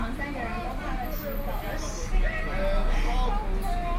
Rainy Day, Sitting in front of a convenience store, Out of people in the temple and from, Sound convenience store advertising content, Binaural recordings, Zoom H4n+ Soundman OKM II